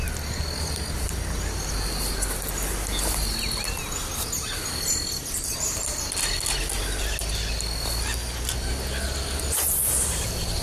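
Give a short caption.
Birds calling.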